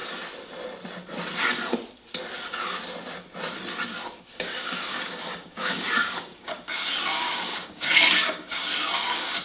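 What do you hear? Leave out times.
Wood being worked by hand with an abrasive tool.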